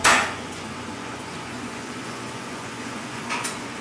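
One hard chop on a plastic cutting board just after the start, as pork rib bone is cut, then steady kitchen noise with a lighter knock about three and a half seconds in.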